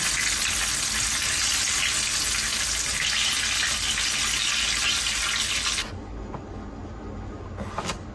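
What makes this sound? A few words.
water tap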